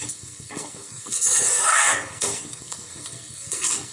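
Metal spoon stirring semolina in an aluminium kadai, with several short scrapes and knocks against the pan, the loudest about halfway through.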